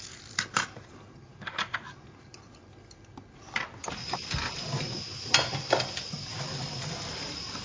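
A few light separate clicks and clinks, like dishes and cutlery being handled at a table. About halfway through, a faint steady high whine comes in over a low hum.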